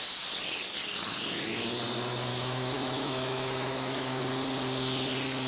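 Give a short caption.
Plaster spray gun from a G4 plastering machine blasting mortar onto a wall with compressed air: a loud, continuous hiss.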